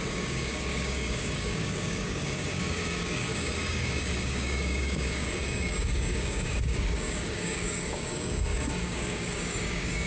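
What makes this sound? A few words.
room noise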